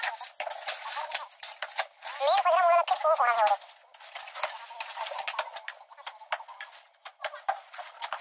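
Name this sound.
voice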